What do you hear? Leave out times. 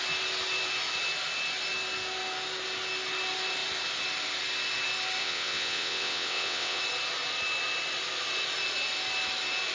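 Corded handheld electric sprayer running steadily as it mists a liquid coating: a high, even motor whine over the hiss of the spray.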